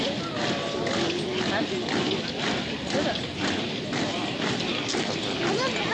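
Boots of marching parade columns striking wet asphalt in repeated footfalls, with people's voices over them.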